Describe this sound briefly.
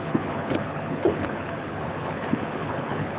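Whiteboard marker writing on a whiteboard: a series of short, faint strokes and taps of the felt tip as a word is written.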